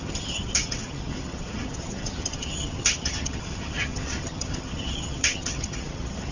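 Metal knitting needles clicking and scraping faintly against each other as knit stitches are worked, a few sharp ticks over a quiet room hiss. The sharpest are about three and five and a half seconds in.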